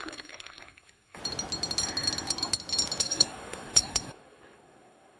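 Tea pouring into a tulip-shaped glass tea glass, then a metal teaspoon stirring in the glass with quick ringing clinks against it. The stirring is the loudest part and cuts off suddenly about four seconds in.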